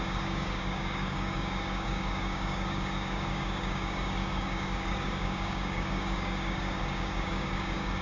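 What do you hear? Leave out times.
Single-engine piston propeller aircraft in level flight, heard inside the cockpit: a steady engine and propeller drone at a constant pitch.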